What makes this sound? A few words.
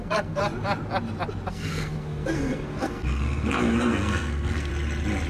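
car exhaust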